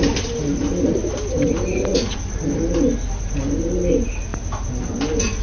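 Racing pigeons cooing in the loft: a run of about six rolling coos, roughly one a second. A few sharp clicks fall between them.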